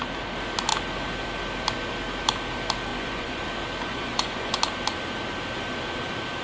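Computer mouse button clicking, a dozen or so short sharp clicks at irregular spacing, some in quick pairs, over a faint steady hiss with a thin constant high whine.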